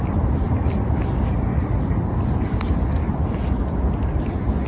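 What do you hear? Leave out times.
Outdoor ambience: steady high-pitched insect trilling over a low rumble of wind.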